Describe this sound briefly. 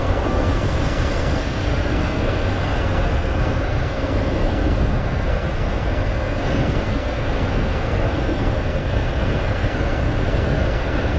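Kawasaki Ninja 250's parallel-twin engine running at a steady cruise, almost buried under heavy wind rush on the action camera's microphone.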